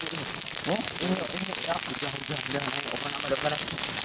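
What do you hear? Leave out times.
Dense, irregular crackling of a peat and dry-vegetation fire burning, with faint voices talking underneath.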